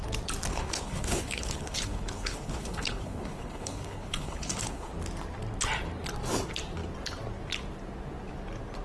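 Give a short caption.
Close-miked chewing and mouth sounds of a person eating gopchang (intestine) fried rice, with many short wet smacks and clicks.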